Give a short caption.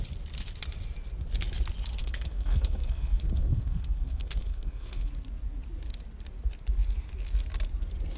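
Climbing hardware on the harness rack (aluminium carabiners, quickdraws and protection) clinking and jingling in scattered bursts as the climber moves, over a steady low rumble.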